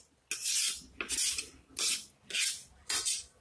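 Metal knife and fork scraping and cutting against a plate, a run of short scrapes about two a second, starting just under half a second in.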